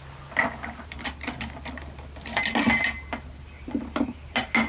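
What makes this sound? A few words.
sink, glassware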